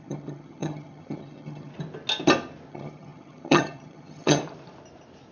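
Metal knocks and clinks as a 1947 Harley-Davidson flathead engine is lowered into the frame and set down on its motor mounts: several light knocks, then three louder clanks between about two and a half and four and a half seconds in.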